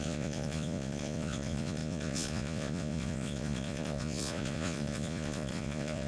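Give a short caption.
Steady engine and road noise of a vehicle driving along a paved road.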